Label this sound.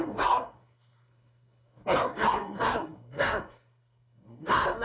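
dog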